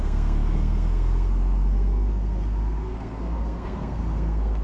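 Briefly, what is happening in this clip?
A motor vehicle running close by in the street.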